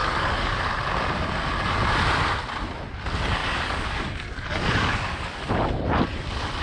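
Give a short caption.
Ski edges carving and scraping across snow, hissing in surges that rise and fall with each turn, over low wind buffeting on the microphone.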